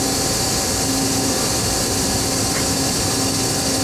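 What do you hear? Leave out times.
Steady, loud hum and air rush of industrial machinery running under power, with a low tone that wavers on and off.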